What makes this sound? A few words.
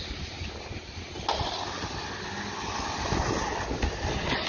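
skateboard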